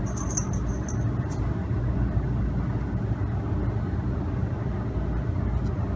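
Steady low machine hum, with a few faint light ticks as a small plastic tube and an agar plate are handled.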